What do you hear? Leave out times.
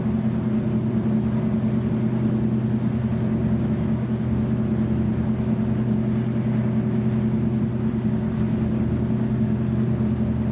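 Steady low drone of a marine diesel engine.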